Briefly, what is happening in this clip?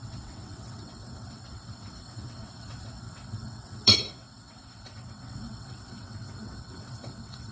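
Thick chickpea and lentil masala paste bubbling steadily as it fries in a frying pan on a gas hob.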